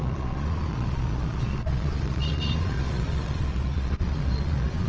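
Busy street ambience: a steady low rumble of passing traffic.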